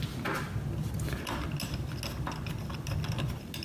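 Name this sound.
bolts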